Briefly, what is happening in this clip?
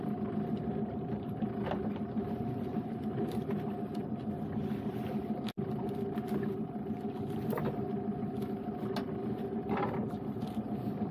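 A small boat's outboard motor running steadily, an even hum at a constant pitch, with a few light knocks on top.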